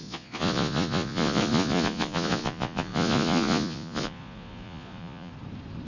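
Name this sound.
tank, gunfire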